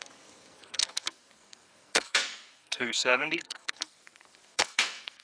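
A Sterling pump-action paintball marker, powered by a 12-gram CO2 cartridge, firing single shots, each a sharp pop, a few seconds apart.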